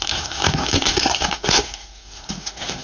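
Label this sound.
card pack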